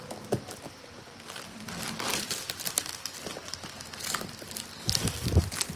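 Plastic wrap and packing tape on a cardboard parcel crinkling irregularly as fingers pick and scratch at them to open it, with a few louder knocks of the box being handled about five seconds in.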